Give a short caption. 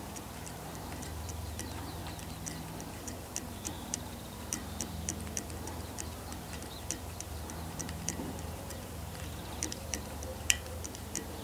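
A hand-held bowstring serving tool being turned around the string.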